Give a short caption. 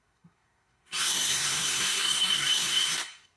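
Cordless drill boring holes into a drywall wall, some into the wooden studs behind.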